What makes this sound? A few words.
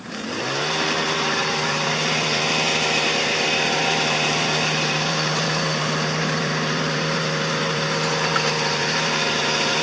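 engine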